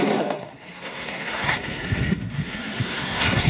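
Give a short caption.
Losi LMT radio-controlled monster truck running on a 2S battery: its brushless electric motor and gears whine, rising in pitch several times as the throttle is opened and eased, over a steady noise of tyres on the ground.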